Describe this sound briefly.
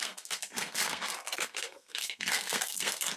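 Clear cellophane treat bags crinkling and kraft cardboard gift boxes being handled and folded, in irregular bursts of rustling with short pauses.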